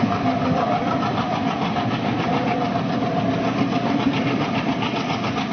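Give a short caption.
Train running at speed, heard from on board: a steady rumble and rattle of the wheels and carriage with a steady drone underneath.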